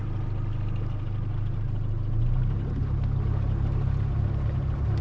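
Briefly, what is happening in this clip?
A boat's motor runs steadily at low speed with a low hum, while water splashes and trickles against the hull.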